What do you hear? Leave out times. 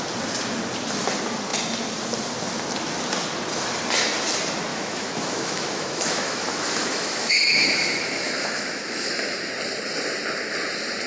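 Hushed ambience inside a large stone cathedral, a steady hiss with a few faint scattered knocks like footsteps on the stone floor.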